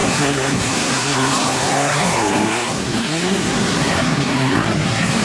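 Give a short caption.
Motocross dirt bike engines revving as riders accelerate and ease off around the track.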